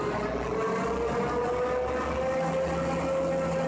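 A Peterbilt semi truck's diesel engine running steadily, its pitch creeping up slightly over the first couple of seconds.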